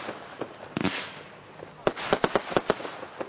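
Aerial firework shells bursting in a display: a sharp bang just after the start, a longer rushing burst about half a second in, then a quick run of bangs between one and a half and two and a half seconds in.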